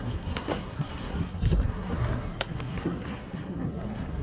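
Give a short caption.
Dungeness crabs tossed overboard, splashing into the sea several times.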